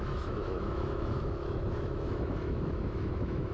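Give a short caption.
Motorcycle engine running at a steady cruise, a constant hum under heavy wind rumble on the microphone from riding.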